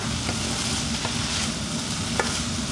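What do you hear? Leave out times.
Fried rice sizzling in a pan as it is stir-fried, the spatula scraping and clicking against the pan.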